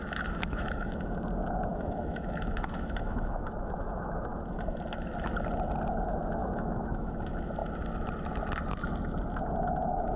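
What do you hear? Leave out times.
Muffled underwater sound picked up by a submerged camera.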